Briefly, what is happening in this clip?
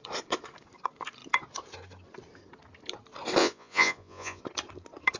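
Close-miked wet chewing and biting as a person eats braised meat off the bone, heard as irregular clusters of sharp clicks and smacks.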